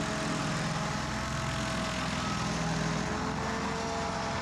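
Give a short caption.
Carlton SP6016TRX stump grinder running hard and grinding a stump, its engine note over a steady rush of cutting noise.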